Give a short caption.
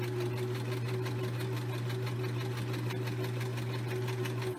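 Electric home sewing machine running at a steady speed while stitching a seam: a motor hum with the needle's rapid, even clatter.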